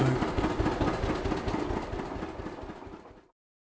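Car engine running as the car pulls away, fading out over about three seconds before it cuts off.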